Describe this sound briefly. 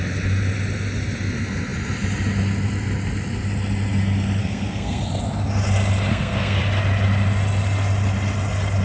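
Kubota rice combine harvester running steadily as it cuts ripe rice.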